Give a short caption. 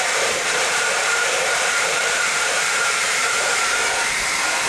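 Leaf blower running steadily with a thin, high whine, its air rushing out of a corrugated plastic drain pipe and spraying water and sludge into a pool skimmer net.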